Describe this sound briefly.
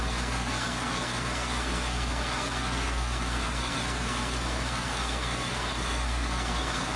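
A steady low machine hum with an uneven low rumble beneath it.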